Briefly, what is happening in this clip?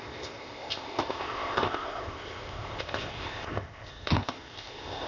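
Skateboards rolling on concrete, with sharp clacks of tails popping and boards landing scattered irregularly throughout.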